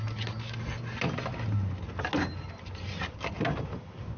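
Three sharp knocks about a second apart as parts and tools are handled at the front of a Ford 6.0 Power Stroke engine while its serpentine belt is taken off. A low steady hum underneath stops about two seconds in.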